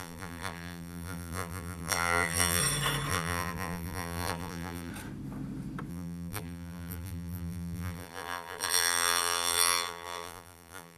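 Adhesive trim being fitted to a wing riser by hand: backing film peeled off and the piece rubbed down. Two spells of crackling, rubbing noise with small clicks and taps between them, over a low hum that cuts off about two-thirds of the way through.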